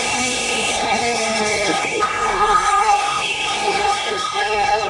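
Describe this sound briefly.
Many car horns honking together in a long, loud, overlapping chorus of steady notes at different pitches, from a slow-moving line of cars, with voices shouting over them.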